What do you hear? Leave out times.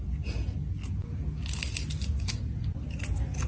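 A kitten crunching on a dried fish: an irregular run of short, crisp crunches, some in quick clusters, over a steady low rumble.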